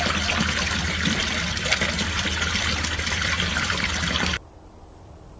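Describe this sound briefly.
Water pouring steadily from a garden water fountain's spout and splashing into its basin.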